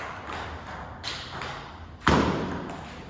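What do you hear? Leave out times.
Table tennis rallies: the celluloid-type ball clicking back and forth off bats and table, with several louder knocks spread through.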